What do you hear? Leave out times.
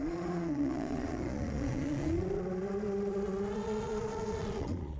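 Brushless motors of a 6-inch FPV quadcopter whining, the pitch climbing and falling with every throttle change, dropping away briefly a few times as the throttle is chopped. Heard from the onboard camera.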